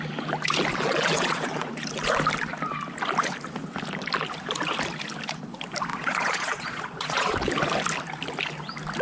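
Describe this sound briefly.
Kayak paddle strokes: the paddle blades dipping and pulling through calm river water.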